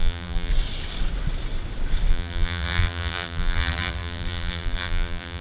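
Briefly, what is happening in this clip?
Wind buffeting an action camera's microphone while skiing downhill, a steady low rumble, with the hiss of skis scraping across packed snow swelling up a few times during turns.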